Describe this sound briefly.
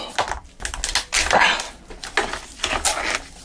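Cooked lobster shell cracking and crunching in gloved hands as it is pried and squeezed apart: a rapid, uneven run of sharp snaps and crackles.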